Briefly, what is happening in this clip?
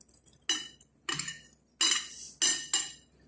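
Metal spoon and fork clinking and scraping against a ceramic dinner plate while scooping up rice, about eight sharp, irregular clinks with a brief ring.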